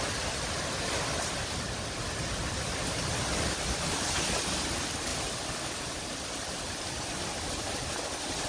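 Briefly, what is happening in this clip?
Derecho winds and driving rain: a steady storm rush that swells and eases in gusts, with wind buffeting the phone's microphone.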